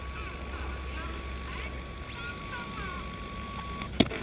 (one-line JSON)
{"title": "Smíchovská pláž", "date": "2011-04-07 12:51:00", "description": "Radios on the Smíchov beach near Železniční most are being re-tuned in realtime according to sounds of Vltava - Moldau. Underwater sonic landscapes and waves of local boats turn potentiometers of radios. Small radio speakers bring to the river valley voices from very far away…", "latitude": "50.07", "longitude": "14.41", "altitude": "187", "timezone": "Europe/Prague"}